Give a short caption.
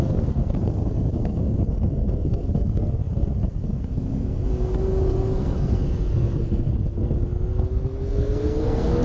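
Heavy wind buffeting on an exterior camera on a McLaren 650S at track speed, with the car's twin-turbo V8 heard underneath.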